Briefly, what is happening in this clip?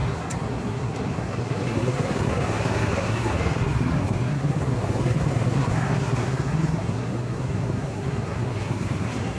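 Road traffic on a busy highway.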